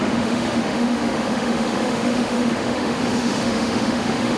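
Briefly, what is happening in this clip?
JR Kyushu 883 series electric train standing at the platform, its onboard equipment giving a steady hum.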